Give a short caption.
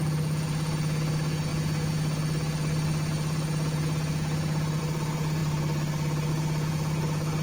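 Bosch front-loading washing machine running with a carpet in the drum, giving a steady low hum that does not change.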